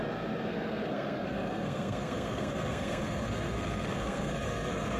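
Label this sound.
gas torch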